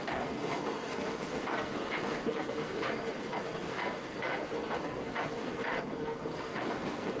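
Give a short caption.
Train rolling past, its wheels clicking irregularly over rail joints above a steady hiss of steam.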